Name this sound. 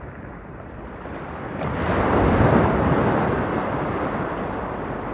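ocean waves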